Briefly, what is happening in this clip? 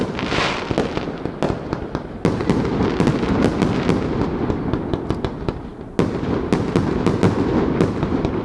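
Fireworks display: aerial shells bursting one after another, many sharp cracks over a continuous low rumble.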